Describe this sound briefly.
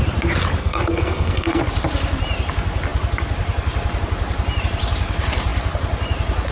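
Outdoor ambience by a stream: a steady low rumble and hiss.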